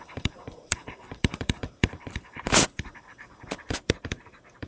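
Stylus tapping and scratching on a writing tablet during handwriting: a string of small sharp clicks, with one louder short breath-like rush a little under three seconds in.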